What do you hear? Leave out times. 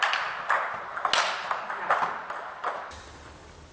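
Table tennis balls clicking off paddles, the table and other hard surfaces in a series of sharp, irregular taps.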